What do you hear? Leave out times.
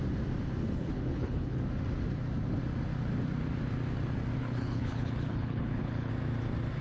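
Car engine running under a steady rumble of road and tyre noise.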